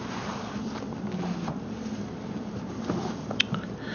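Steady room tone and hiss from a stage microphone, with a couple of faint clicks near the end.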